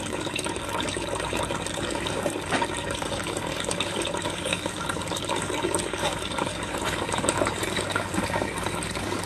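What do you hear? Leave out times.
Water running from a hose into a basin of muddy ore slurry, a steady splashing flow.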